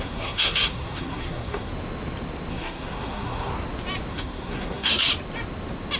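Chinese painted quail calling: two loud, short double calls, about half a second in and again about five seconds in, with softer short peeps between. A low rumble comes near the end.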